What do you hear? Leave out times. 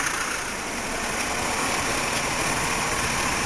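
A car driving past close by on a rain-soaked road: steady hiss of tyres on wet tarmac.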